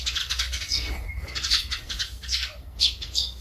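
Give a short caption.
A flock of azure-winged magpies calling: a continuous string of short rasping calls, one after another with only brief gaps.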